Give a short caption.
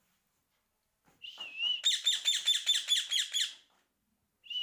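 Indian ringneck parrot whistling.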